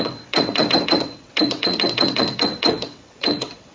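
Janome XL601 computerised sewing machine beeping at each press of its needle-position key: about fifteen quick presses in a few bursts, each beep with a short buzz as the needle is stepped across toward the far left.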